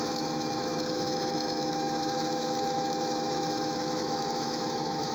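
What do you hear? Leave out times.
Soybean oil press and extrusion machinery running steadily.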